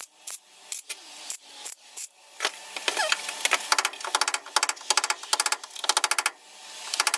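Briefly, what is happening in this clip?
Hand tool scraping and brushing bare steel around a welded repair patch on a car's inner wheel tub, in runs of quick scratchy strokes with short pauses between them.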